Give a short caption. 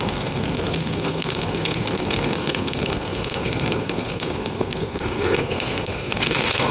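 Wood fire burning in a small metal brazier grill, crackling with rapid, irregular sharp pops over a steady high hiss.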